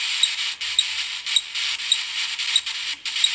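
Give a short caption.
Scattered small pops and clicks over a steady hiss, with a faint regular ticking.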